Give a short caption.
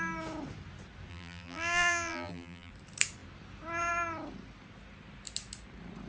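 A domestic cat meowing repeatedly, about five drawn-out meows that rise and fall in pitch, as it is held still for a claw trim. Between the meows a pet nail clipper snips its claws with sharp, short clicks, several of them.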